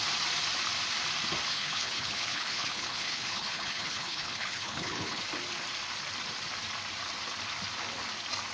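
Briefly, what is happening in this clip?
Tandoori chicken pieces in a yogurt marinade sizzling as they shallow-fry in hot oil in a frying pan.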